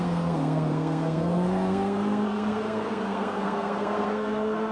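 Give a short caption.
Toyota Starlet Group F rally car's four-cylinder engine driven hard through a gravel corner.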